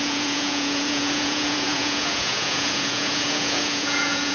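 Hydraulic power unit of a riveting machine running: a steady loud hiss with a constant humming tone underneath.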